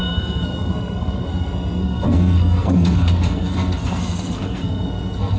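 Hiroshima Electric Railway 1000 series low-floor tram running on track: a steady low rumble of the wheels, with thin steady high tones from its Toyo IGBT inverter that fade out a little before halfway. Two loud knocks come about two seconds in and again about half a second later, each followed by heavier rumbling.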